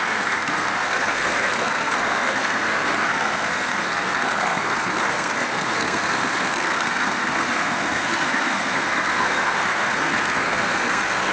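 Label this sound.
crowd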